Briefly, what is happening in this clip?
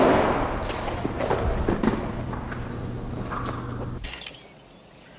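Muffled rustling and knocking of the microphone rubbing against fabric, cutting off abruptly.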